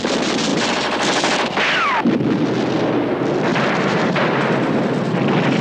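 Battle sounds: continuous rapid machine-gun and rifle fire, with a whistle falling in pitch about two seconds in.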